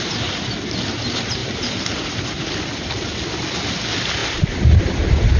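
Outdoor ambience with faint, scattered bird chirps, and a few low thumps in the last second.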